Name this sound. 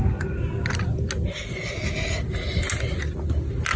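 handling noise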